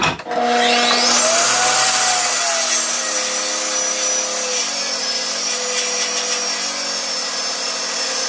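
Table saw motor switching on about half a second in, its whine rising quickly as it spins up, then running steadily at speed.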